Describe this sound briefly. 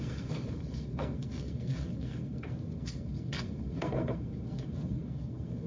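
Athletic tape being pulled off the roll and wrapped around an ankle: a handful of short rips and rustles.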